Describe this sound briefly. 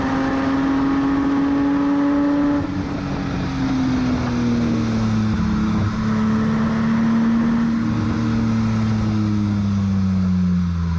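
BMW E30 325i's 2.5-litre M20B25 straight-six heard right at the exhaust tip, accelerating hard: the note climbs and falls back at each of several gear changes.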